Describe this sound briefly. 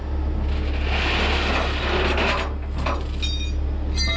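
Heavy tow truck engine running steadily.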